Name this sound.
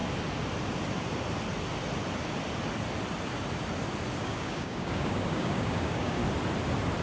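river rapids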